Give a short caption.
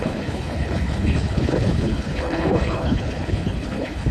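Freight train tank cars rolling past.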